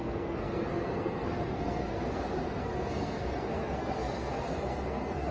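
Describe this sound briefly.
A JR Hokkaido H5 series Shinkansen train pulls out of the station and gathers speed past the platform.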